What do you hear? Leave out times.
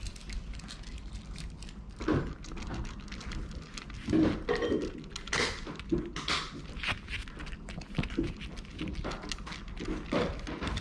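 Small dogs eating dry kibble from a plastic feeding plate on the floor: irregular crunching and clicking of kibble and plate.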